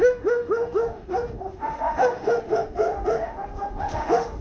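German Shepherds barking in quick, repeated barks, several a second, with barks from more than one dog overlapping in the middle.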